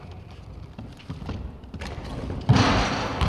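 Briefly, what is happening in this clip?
Basketball bouncing on a wooden gym floor: a string of irregular thuds.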